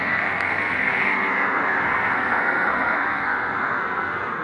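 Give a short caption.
Class 156 Sprinter diesel multiple unit moving off past the platform.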